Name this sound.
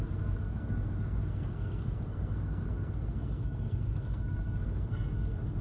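train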